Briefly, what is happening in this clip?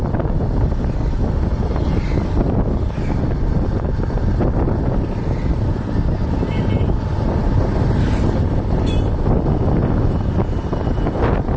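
Wind buffeting the microphone over the steady road and engine noise of a moving two-wheeler.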